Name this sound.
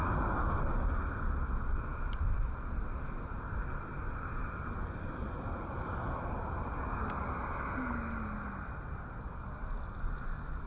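wind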